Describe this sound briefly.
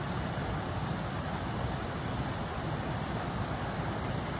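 Mountain brook rushing over rocks in small cascades: a steady rush of water.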